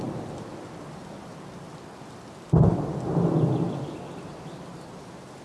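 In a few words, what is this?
boom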